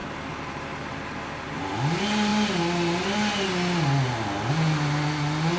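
Two-stroke chainsaw revved hard for about four seconds, starting about two seconds in, its pitch rising and falling and dipping briefly, then let off to idle. A low engine drone runs underneath.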